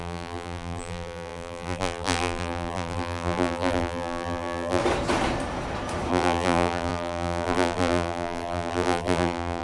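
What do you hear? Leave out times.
JR East 205 series 5000-subseries electric train heard aboard the motor car as it accelerates.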